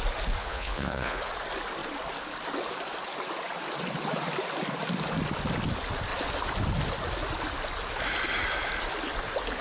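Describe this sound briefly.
Shallow trout stream running over a gravel riffle, a steady rushing wash, with a few low thumps mixed in.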